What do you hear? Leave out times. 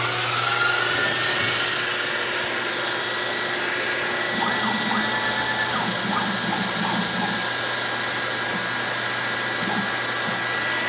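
Milling machine spindle starting up with a short rising whine.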